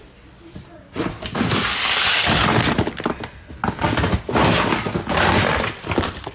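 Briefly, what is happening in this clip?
Crinkling and rustling of woven plastic rice sacks being handled, in several bursts.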